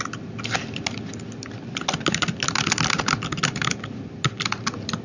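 Typing on a computer keyboard: a run of quick key clicks, sparse at first and then rapid through the middle.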